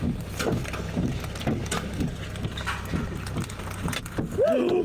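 Large hailstones striking the vehicle's body and window glass as a string of irregular sharp knocks, over a steady low rumble. A brief cry that rises and falls in pitch near the end is the loudest moment.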